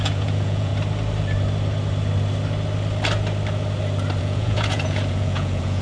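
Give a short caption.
Kubota mini excavator's diesel engine running steadily as the operator works the boom and lowers the bucket to the ground. A few short metallic knocks and clanks come at scattered moments.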